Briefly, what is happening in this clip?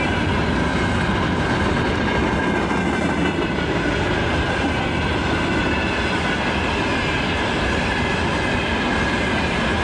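Freight train of covered hopper wagons rolling past close by: a steady rumble and wheel clatter on the rails, with a faint wavering squeal above it.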